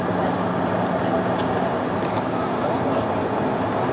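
Cabin noise inside a Bombardier CRJ-900LR at taxi: a steady drone from its twin rear-mounted turbofan engines, with a few even tones in it, over a broad hiss of air and rolling noise.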